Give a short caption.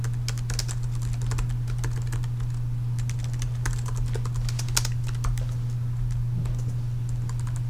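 Computer keyboard typing in irregular runs of keystrokes, with a steady low hum underneath.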